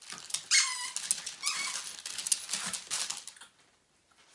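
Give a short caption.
A small dog playing with a plush toy.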